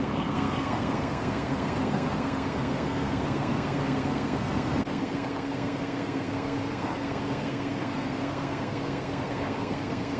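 Steady low hum of idling fire engines, with one short vehicle horn beep near the end.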